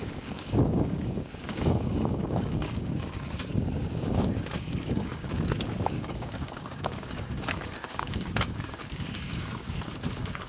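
Mountain bike riding down a dirt and rock trail, heard from a camera on the bike or rider: wind buffeting the microphone and the tyres rumbling over the ground, with frequent clicks and rattles from the bike as it goes over rocks and bumps.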